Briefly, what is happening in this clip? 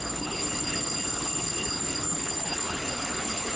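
Gordon-Piatt forced-draft burner firing on a steam boiler: a loud, steady roar of blower and flame with a few thin high whines.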